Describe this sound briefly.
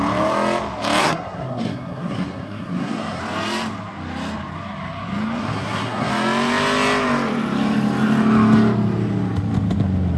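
Drift cars in a tandem run, engines revving up and down hard with tyres squealing as they slide sideways through the corners.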